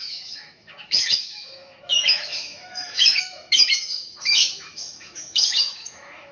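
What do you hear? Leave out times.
Caged lovebird singing: quick strings of short, high chirps.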